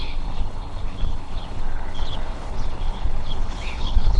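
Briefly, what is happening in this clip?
Wind buffeting the microphone with a loud, uneven low rumble.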